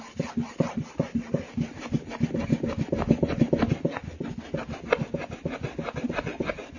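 An alcohol-soaked cloth rubbed hard back and forth over a white chair seat to scrub off stains, in quick repeated strokes that get faster and louder midway.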